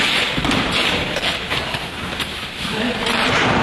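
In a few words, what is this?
wooden door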